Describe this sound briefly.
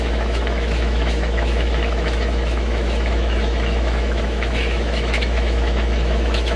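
A large stockpot boiling on a gas burner: a steady low rumble with bubbling, and a few faint ticks over it.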